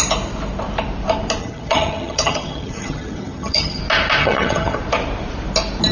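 Open-end wrench and metal hose fitting clicking and clinking in irregular sharp taps as the oil hose is disconnected from the hydraulic pump station, a few of the taps giving a short metallic ring.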